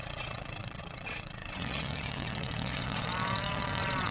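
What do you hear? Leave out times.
Miniature tractor's engine sound: a low, steady engine hum as it tows its trolleys.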